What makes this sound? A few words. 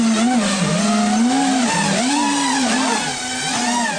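drone propellers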